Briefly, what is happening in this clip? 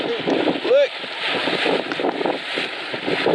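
Wind buffeting the microphone over the rush of a boat's bow wave breaking along the hull.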